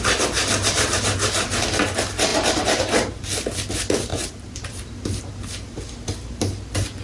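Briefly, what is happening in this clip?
Shaving brush working soap lather onto the face.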